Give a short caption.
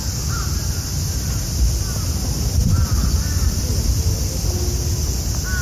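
Birds calling in short, repeated cries over a steady high hiss.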